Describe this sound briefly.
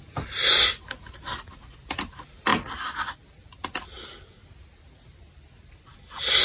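Irregular clicks of a computer mouse and keyboard, a few sharper than the rest, with a few short rustling noises in between.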